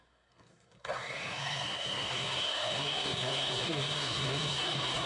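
Electric hand mixer switched on about half a second in, its beaters running steadily through a thick peanut butter cookie dough in a glass bowl, with a steady high motor whine.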